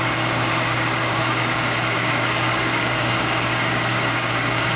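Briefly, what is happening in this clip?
Metal lathe running steadily with a low hum while turning a black Delrin bar.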